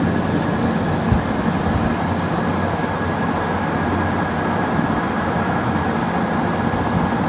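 Steady background hum and hiss with a thin, faint high whine running through it, and one soft knock about a second in.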